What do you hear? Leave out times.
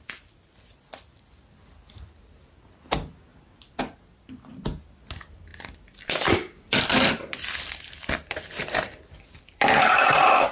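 Fluffy slime stretched and pulled apart by hand.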